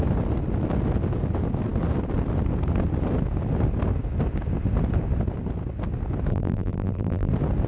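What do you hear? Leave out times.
Steady rumbling wind buffeting a helmet-mounted camera's microphone on a BMW R1200GS Adventure motorcycle cruising at highway speed, with the bike running underneath the rush of air.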